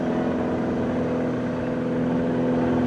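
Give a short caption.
A van's engine running steadily at low speed as the van creeps forward.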